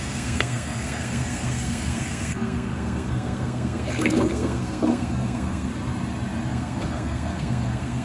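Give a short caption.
Minced garlic and chili flakes sizzling steadily in olive oil in a pot, the garlic-and-chili oil base for a pasta, with a few light taps of a wooden spatula. A steady low hum runs underneath.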